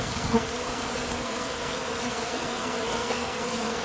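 Many honeybees buzzing close up around a pollen feeder, a steady hum of wingbeats.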